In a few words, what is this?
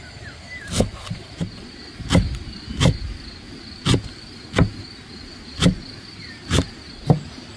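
knocking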